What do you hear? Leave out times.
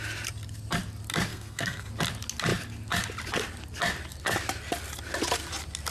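Wooden baton striking the spine of a fixed-blade knife to drive it down through a split of wood.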